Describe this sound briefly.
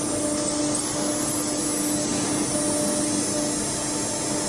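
ATC CNC router's spindle running at speed as the tool is brought down to the workpiece: a steady, even hiss with a constant tone under it.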